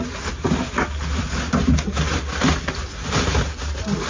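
Plastic bubble wrap crinkling and rustling as it is handled and pulled away from a packed item, with irregular crackles and clicks.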